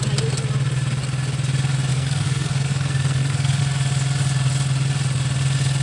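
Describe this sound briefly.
Motorcycle engine of a sidecar tricycle running steadily on the move, heard from in the sidecar as a loud, even low drone.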